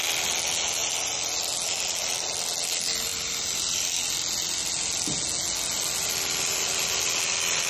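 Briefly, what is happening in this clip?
Electric livestock shearing handpiece running steadily as its blades cut through llama fleece.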